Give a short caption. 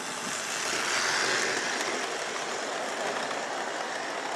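OO gauge model Britannia locomotives and their coaches running on the layout: electric motors whirring and wheels clicking over the rail joints.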